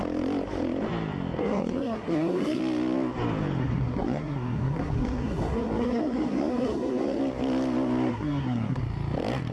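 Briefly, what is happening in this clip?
Dirt bike engine revving up and down over and over as the rider rolls the throttle on and off along a bumpy dirt trail, with short knocks and rattles from the bike over the rough ground.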